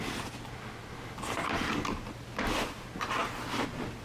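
Plastic slot-car track pieces and their border strips being pressed and slid together by hand: a few light plastic clicks, knocks and rubbing sounds after a quiet start, the loudest knock about halfway through.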